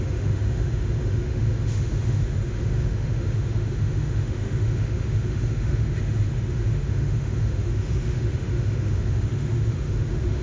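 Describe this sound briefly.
Steady low rumble with a constant hum, unchanging throughout: background machinery such as a fan or ventilation unit running.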